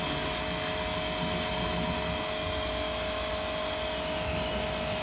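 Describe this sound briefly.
Pressure washer running steadily with a constant whine, its water jet hissing against a jeep's wheel and bodywork.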